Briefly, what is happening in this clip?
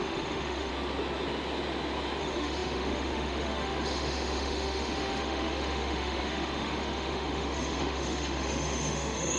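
JR West 115 series three-car electric train running slowly in over station pointwork: steady train and wheel noise.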